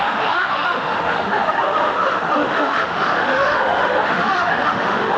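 Studio audience laughing, many people at once in a steady wash of laughter.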